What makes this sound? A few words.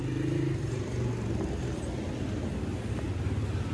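motor vehicle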